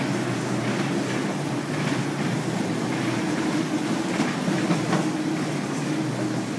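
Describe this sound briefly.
Battery-powered toy car running, a steady whirring rattle with scattered clicks and knocks from its motor and wheels.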